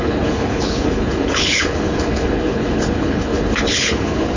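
Kitchen knife slicing through a soft log of dough and meeting a bamboo cutting board: a few faint, brief scraping strokes.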